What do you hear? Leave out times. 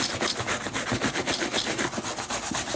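Small hand brush scrubbing quickly back and forth over the leather lining of a baseball glove, working glove grease into the leather, with a few brief pauses.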